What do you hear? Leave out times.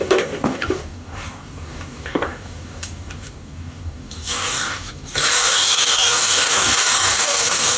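Small knocks and clinks from handling the sump pump in its pit.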